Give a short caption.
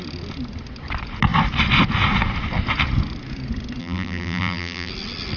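Close-up knocks and rubbing from hands working a spinning rod and reel while playing a large wels catfish from a float tube.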